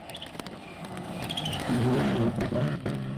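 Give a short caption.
Rally car engine at full throttle on a dirt stage, its pitch climbing and dropping in steps through gear changes. It is heard over several passes.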